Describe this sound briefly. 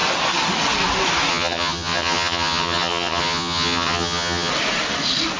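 Water spraying from a Turbo Jet wand on a garden hose, set to a wide fan pattern: a steady hiss and splash of spray on a car's engine bay and front bumper, growing louder and softer in stretches.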